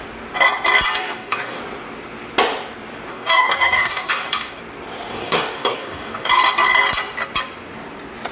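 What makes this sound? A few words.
wrench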